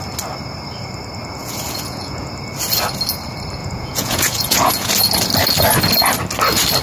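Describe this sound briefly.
Dogs moving about in dry leaf litter and on concrete.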